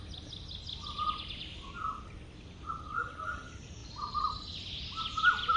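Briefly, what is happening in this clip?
Birds chirping in short repeated calls, with a higher trill now and then.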